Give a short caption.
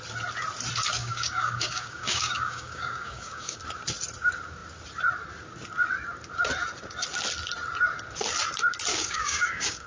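Irregular sharp snaps and crackles of twigs and small branches being broken and handled, over a steady, slightly wavering high-pitched hum.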